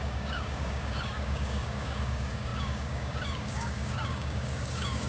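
Wind buffeting the microphone with a steady low rumble, while birds call again and again in the distance, short chirping calls scattered throughout.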